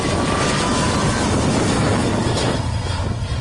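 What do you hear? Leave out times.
Jet engines of a Ryanair Boeing 737-800 at takeoff power as the airliner rolls down the runway and lifts off.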